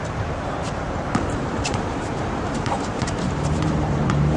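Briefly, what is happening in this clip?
Basketball bouncing on an outdoor hard court as a player dribbles, a handful of sharp, irregularly spaced bounces.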